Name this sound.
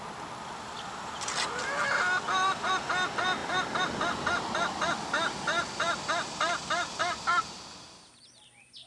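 chicken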